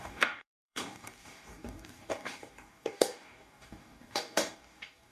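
Scattered clicks and knocks, about seven of them, from things being handled in a kitchen, with a brief dead silence about half a second in.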